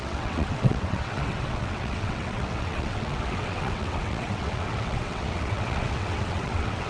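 Hurricane wind and rain, a steady loud rush with wind buffeting the microphone, and a couple of sharper gusts about half a second in.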